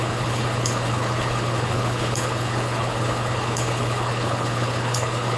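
Homemade rotary-displacer Stirling engine running slowly on its own, a faint sharp tick about every second and a half over a steady low hum; it is barely self-running, not very well.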